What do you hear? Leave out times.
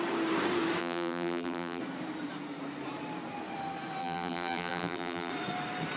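Tractor engines running as tractors set off on a road run.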